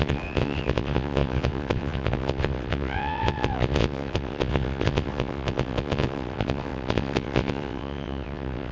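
Aerial fireworks going off in a rapid, dense string of bangs and crackles, with a few short rising-and-falling whistles; the bursts thin out about seven seconds in.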